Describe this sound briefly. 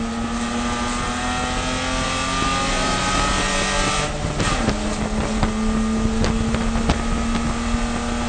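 A BMW E30 race car's engine pulling hard through the gears.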